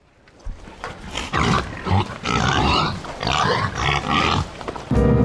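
Pigs grunting and oinking in a run of about five separate calls, starting about half a second in. Near the end a steady low hum starts, louder than the calls.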